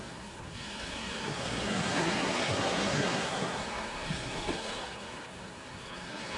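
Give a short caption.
Sea waves breaking and washing up the beach.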